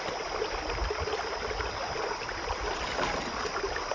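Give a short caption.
A rocky creek running steadily, with a continuous high tone above the rush of the water. A few faint light knocks come as sticks are laid onto the fire.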